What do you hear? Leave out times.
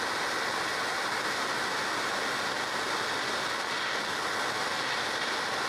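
Propane torch burning with a steady hiss.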